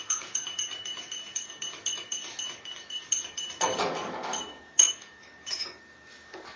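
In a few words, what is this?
teaspoon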